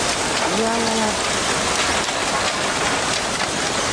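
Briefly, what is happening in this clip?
Loud steady rushing of tsunami floodwater, full of small crackles.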